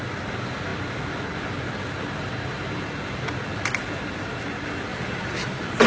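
A steady mechanical background hum runs throughout, with a couple of light clicks about three and a half seconds in. Near the end comes one short, sharp yelp from a dog, the loudest sound.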